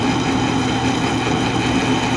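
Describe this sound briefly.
Drill press running steadily with its 17/64-inch twist bit cutting through a small steel armor plate, a high ringing tone riding over the motor hum.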